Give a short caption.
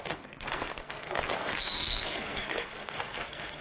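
Plastic packet of mixed vegetables crinkling as it is handled, opened and emptied into a bowl.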